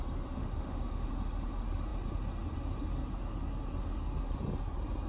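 Steady low rumble of road and engine noise heard from inside a moving car's cabin.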